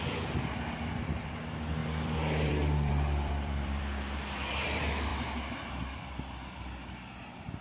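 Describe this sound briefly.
Road traffic: cars and a truck pass close by one after another, each swelling up and fading with a falling engine note.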